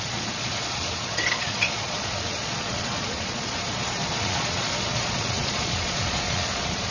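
Yogurt and poppy-cashew masala frying in oil in a pan with a steady sizzle, fried down until the oil separates. Two short light clicks come about one and a half seconds in.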